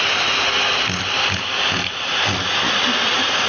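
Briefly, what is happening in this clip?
Vacuum cleaner running steadily with its hose nozzle in a cat's mouth and paws, the suction rushing with a steady hum. Many irregular knocks and scrapes come from the cat biting and pawing at the plastic nozzle.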